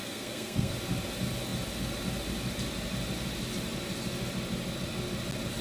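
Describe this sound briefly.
Steady low background hum.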